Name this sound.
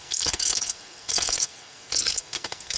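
cloth wiping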